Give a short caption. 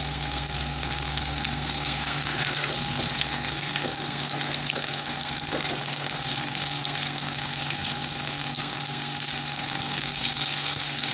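Oil sizzling and crackling steadily in a wok as a beaten-egg and terubuk (sugarcane flower) mixture fries, stirred with a spatula.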